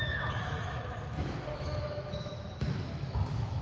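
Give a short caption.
Volleyballs being hit and bouncing on a gym floor: repeated thuds echoing in a large hall.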